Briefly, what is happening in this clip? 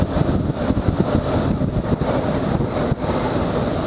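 Wind rushing over the microphone of a motorcycle-mounted camera at about 50 mph, buffeting unevenly, with the BMW R1200GS's boxer-twin engine running underneath.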